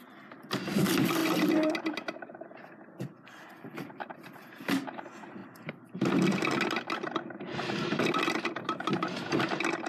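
Small objects from a junk drawer being handled and sorted close by: bursts of clattering and rustling, loudest about one and a half seconds in and again from about six and a half to nine and a half seconds in.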